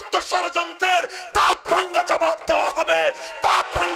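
A man shouting impassioned speech into a microphone, high-pitched and strained, in loud rapid bursts.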